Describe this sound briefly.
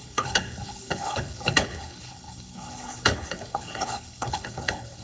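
A spatula stirring and scraping onions, tomatoes and ground spices frying in a non-stick wok: a steady sizzle with irregular scrapes and knocks of the spatula against the pan. The spices are being cooked into the masala.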